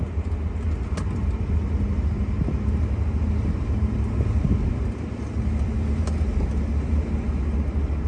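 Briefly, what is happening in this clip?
1963 Ford Thunderbird's V8 running as the car cruises along a road. A steady low engine note with tyre and road noise.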